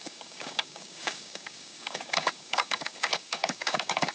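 Typing on an AlphaSmart Pro's keyboard: a few scattered key clacks, then a quick run of keystrokes from about halfway through.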